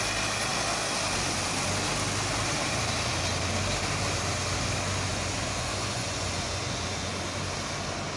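Road traffic: vehicle engines droning steadily and slowly fading as a double-decker bus and minibuses drive away.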